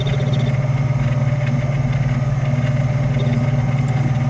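Shoptask lathe-mill combo running as it turns an off-centre eccentric held offset in a four-jaw chuck, the tool taking a cut: a steady motor hum with a fast, even pulse in loudness. It cuts off suddenly just before the end.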